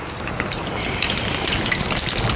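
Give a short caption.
Sizzling and crackling in a small saucepan on the stove as ingredients are tipped into the hot liquid.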